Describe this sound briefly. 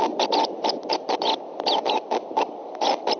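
Steady hiss from an outdoor nest camera's microphone, broken by many short, irregular crackles.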